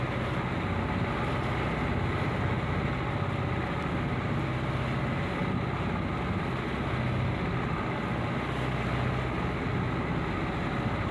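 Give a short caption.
Fishing boat engine running steadily under way through choppy sea: a constant drone with the rush of water and spray over it.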